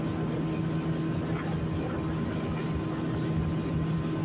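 Speedboat's outboard motor running steadily at speed: an even hum over the rush of water.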